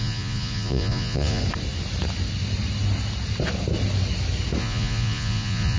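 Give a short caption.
Steady high-pitched chorus of night insects, with scattered footsteps and small knocks.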